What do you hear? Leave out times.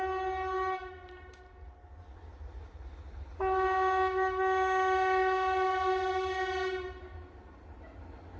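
Locomotive horn sounding two single-pitched blasts.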